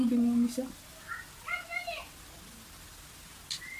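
Short bits of a woman's speech in a small room in the first half, then quiet with a single light click near the end.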